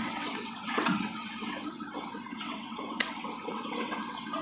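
Chicken and carrot strips simmering in soy sauce in a stone-coated wok, a steady bubbling hiss, with a wooden spoon stirring. There is one sharp click a little over two and a half seconds in.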